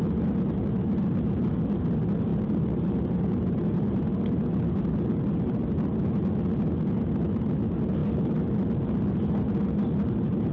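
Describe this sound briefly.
Steady drone of an airliner cabin on approach to landing: engine and airflow noise with a thin, constant hum.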